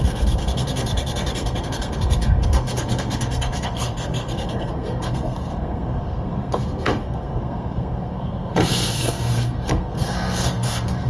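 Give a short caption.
Felt-tip marker scribbling back and forth on paper, colouring in, in spells of rapid strokes.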